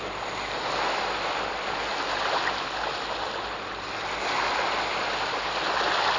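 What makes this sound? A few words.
waves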